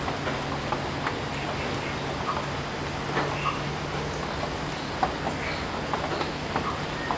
埔里鎮桃米里, Nantou County - Rainy Day
Rainy Day, Insect sounds, Frog calls
Zoom H2n MS+XY